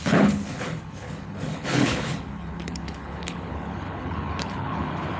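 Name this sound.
laughter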